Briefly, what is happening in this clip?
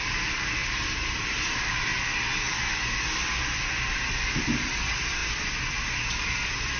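Electric hair clippers running with a steady buzz as they trim the hair at the back of a boy's neck.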